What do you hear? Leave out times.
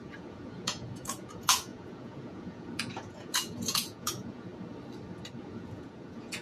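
Irregular sharp clicks and crackles of shellfish being eaten: crab and shrimp shells picked apart by hand, and chewing.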